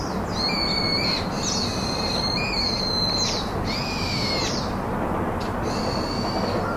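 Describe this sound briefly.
Bird calls.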